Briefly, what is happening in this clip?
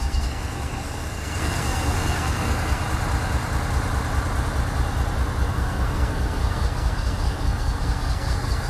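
GE ET44C4 diesel-electric locomotive's V12 GEVO diesel idling: a steady low rumble with a rapid pulse and a faint steady high whine.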